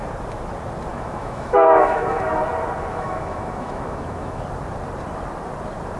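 Horn of an approaching Canadian Pacific diesel locomotive: one short blast, starting about one and a half seconds in and fading over about a second.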